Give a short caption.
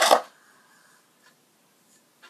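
A brief rustle ending in a sharp knock.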